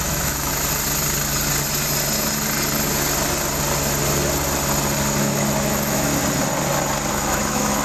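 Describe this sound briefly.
Helicopter's turbine engines and rotor running: a steady whine over a low throb. The helicopter turns on the pad.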